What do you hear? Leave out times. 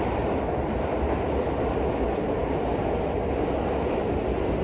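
R68 subway train running between stations, heard from inside the car: a steady noise of wheels on rails and running gear, unchanging in level.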